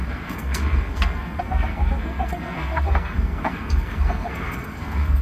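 Chickens clucking softly in a quick run of short calls while pecking rice from metal bowls, with a few sharp taps of beaks on the metal, over a low rumble.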